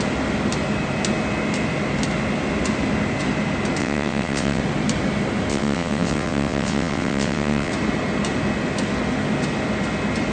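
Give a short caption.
Steady drone of running machinery with a constant hum.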